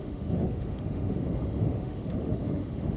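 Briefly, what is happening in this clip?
Bicycle riding on asphalt, heard from the handlebars: tyre and road noise mixed with wind buffeting the microphone, steady but uneven.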